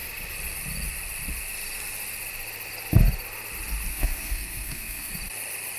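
Steady insect chorus, with rumbling handling noise from the camera being repositioned on its mount and one loud thump about two and a half seconds in; the handling stops shortly before the end.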